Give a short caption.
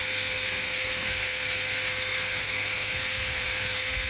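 High-speed air-turbine dental handpiece with a chamfer bur running steadily with a high hiss while shaving the axial walls and finishing line of a typodont lower molar preparation.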